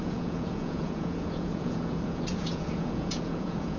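Lemon juice squeezed by hand dripping into a stainless steel bowl: a few faint soft ticks around the middle of the clip over a quiet steady low room hum.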